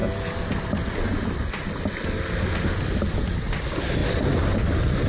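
Small waves breaking and washing up the beach at the water's edge, with wind buffeting the microphone as a steady low rumble.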